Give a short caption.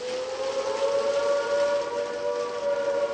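Steady rain falling.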